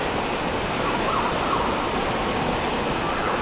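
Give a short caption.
Steady rush of flowing creek water.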